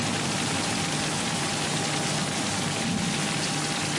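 Steady faint hiss of the voice-over recording's background noise, with a faint steady tone running through it.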